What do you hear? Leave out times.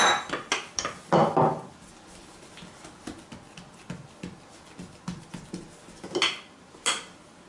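Wooden rolling pin rolled over a sheet of dough on a wooden worktop.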